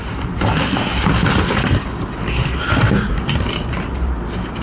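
Paper shopping bag and plastic wrapping rustling and crinkling as an item is pulled out and handled, in irregular crackles that come thickest in the first two seconds and again around three seconds in.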